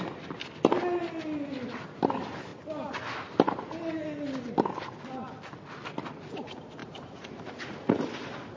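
A tennis rally on a clay court: sharp racket-on-ball strikes about every second and a half. A player grunts twice with long calls that fall in pitch, each just after a shot.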